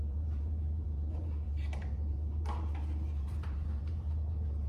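A steady low hum with a few faint clicks and knocks about two to four seconds in.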